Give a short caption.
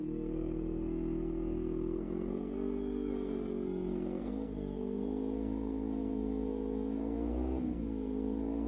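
Yamaha YZF-R3's parallel-twin engine revved through a Yoshimura R77 dual-outlet full exhaust system.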